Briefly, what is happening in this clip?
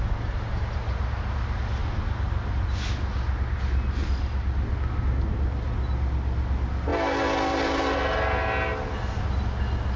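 Diesel freight locomotive's horn sounding the grade-crossing signal, two long blasts, a short one and a final long one, over the steady low rumble of the train's diesel engines as it approaches and passes.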